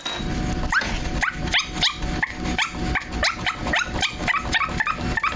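Old outer tie rod end on a Peugeot 205 GTI's steering being spun off its threaded rod by hand, squeaking in a fast, even run of short rising squeaks, about four a second.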